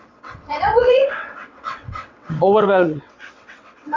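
A pit bull panting, with two short pitched voice sounds, one about a second in and one near three seconds.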